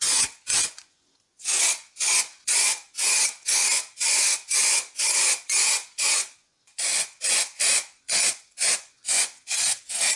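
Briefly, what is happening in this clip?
Aerosol spray can of primer hissing onto the stove's metal parts.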